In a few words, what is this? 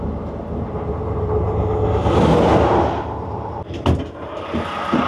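truck engine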